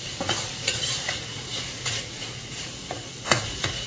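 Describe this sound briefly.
Beef frying in a large pan with a steady sizzle while a utensil stirs it, knocking and scraping against the pan a few times.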